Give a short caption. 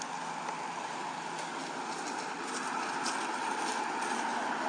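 Steady outdoor background noise with no clear single source.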